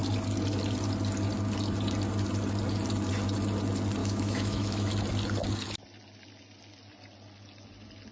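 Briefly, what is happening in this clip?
Battered fish pieces deep-frying in a pan of oil, sizzling and bubbling steadily over a low hum.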